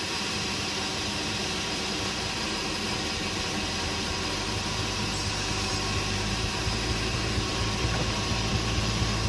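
Sawmill band saw running steadily with machine noise while sawn wood is handled at the carriage. About six and a half seconds in, a low hum with a regular knocking grows stronger.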